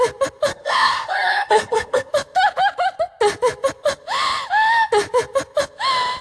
breakup vocal remix 140 bpm
I took a selection then chopped, sequenced, and leveled it to a 4-bar loop at 140 bpm. since it's all eighth notes, it could work at 70 bpm for dubstep.
Sounds freakin' nuts if you double the pitch :)
"Break up: You're sorry?" by AmeAngelofSin
female, 140, vocals, loop, bpm